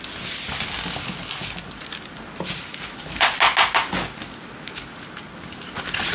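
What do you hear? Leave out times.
Kittens scampering and pouncing on a wooden floor, chasing a wand toy: irregular thumps, paw taps and scrabbling, in louder flurries a few times, with some rustling of a fabric play tent.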